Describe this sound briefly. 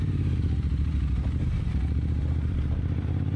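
Triumph Bobber's 1200 cc parallel-twin engine running under way on a ride.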